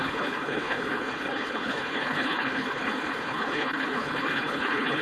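Freight train tank cars rolling past, a steady rumble and hiss of steel wheels on the rails.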